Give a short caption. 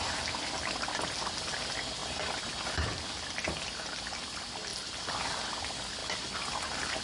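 Beef curry bubbling and simmering in a stainless steel pot, with a steady crackle of popping bubbles. A few sharp knocks of a utensil against the pot stand out.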